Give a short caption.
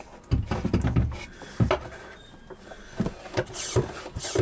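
Handling noise in a cramped engine compartment: a few faint clicks.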